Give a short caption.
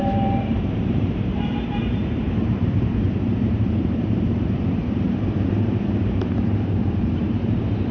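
Steady rumble of road traffic, mostly motorcycle engines.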